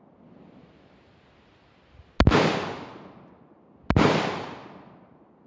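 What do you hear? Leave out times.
Radical Firearms AR pistol with a 7.5-inch barrel firing .223 Tulammo.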